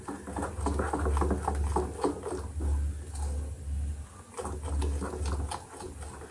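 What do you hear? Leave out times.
Steel spoon stirring thick semolina pua batter in a bowl: faint, irregular wet scrapes and light clicks of the spoon against the bowl, over a low hum.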